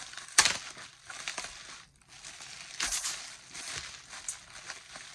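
Bubble wrap and packing tape being pulled off a package: irregular crinkling and rustling, with a sharp snap about three quarters of half a second in.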